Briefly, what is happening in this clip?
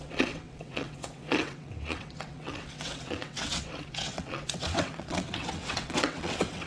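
Crushed frozen ice being bitten and chewed close to the mouth.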